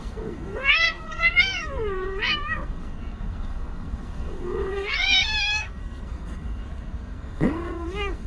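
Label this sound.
cat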